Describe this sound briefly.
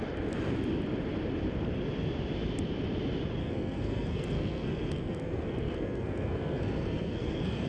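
Wind rushing over an action camera's microphone on a selfie stick in tandem paraglider flight: a loud, steady, low rushing.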